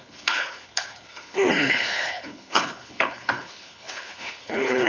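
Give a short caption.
Irregular metal knocks and clanks at a cast-iron bench vise as a copper ring lug is crimped onto heavy battery cable, with a few short falling squeaks late on.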